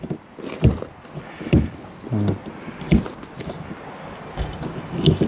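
Sharp clicks and knocks from a motorhome's rear garage door and its twist-lock handles as the door is pressed shut and the locks are turned and keyed: about five separate clicks, the loudest right at the start and a little under one and a half seconds in.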